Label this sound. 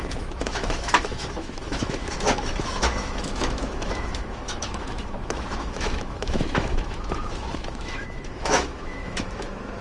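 police siren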